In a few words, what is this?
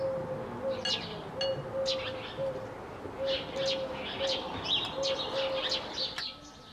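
bird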